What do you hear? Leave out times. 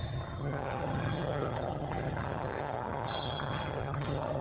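Basketballs bouncing on a wooden gym floor amid indistinct players' shouts and chatter, echoing in a large sports hall, with short high squeaks now and then.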